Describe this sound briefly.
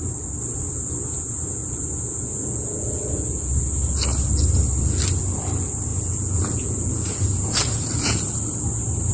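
Steady high-pitched chorus of insects trilling without a break, with scattered light clicks and crackles, such as footsteps on dry leaves.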